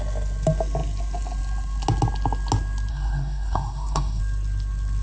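Thick blended strawberry lassi poured from a blender jug into a tall glass: a soft pour with scattered light clicks and taps, several close together about one and a half to two and a half seconds in, over a faint steady hum.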